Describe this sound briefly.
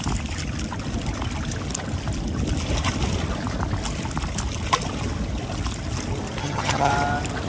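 Steady outdoor wash of sea water and wind, with faint distant voices now and then.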